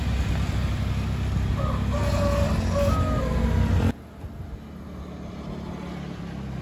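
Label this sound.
rooster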